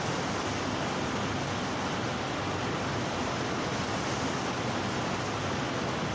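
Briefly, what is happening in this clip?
Steady rushing noise of wind and water from the deck of a moving ship, even and unbroken throughout.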